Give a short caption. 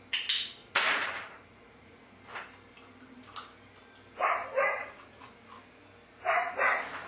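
American bulldog puppy barking repeatedly in short, loud bursts, some of them higher, yipping barks.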